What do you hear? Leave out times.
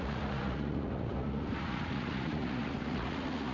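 Sport motorcycle engine running at steady, nearly constant revs while riding.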